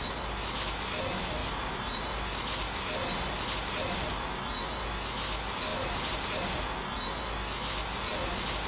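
Steady, even background noise with no distinct events: a low, unbroken hiss and rumble.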